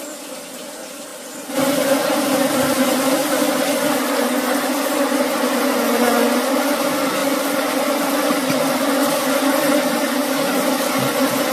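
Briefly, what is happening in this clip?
Mass of honeybees buzzing, loud and steady.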